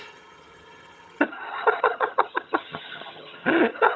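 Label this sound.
dog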